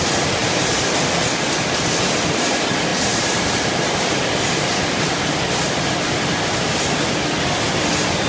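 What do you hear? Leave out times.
Steady noise of textile factory machinery running in a large production hall, with faint steady hum tones and a fine clatter over it.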